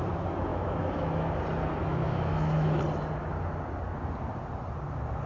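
Sonoline B fetal Doppler's speaker giving a steady rushing noise with a low hum, its probe held in gel on a pregnant dog's belly over a puppy that lies deep. It swells slightly around the middle.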